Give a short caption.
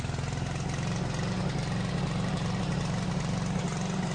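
The 9-horsepower Loncin gasoline engine of a remote-control crawler mower is running steadily just after an electric start.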